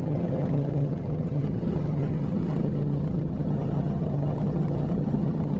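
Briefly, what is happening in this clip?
A sport motorcycle's engine running steadily at road speed.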